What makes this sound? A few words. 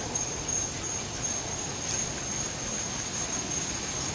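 raccoon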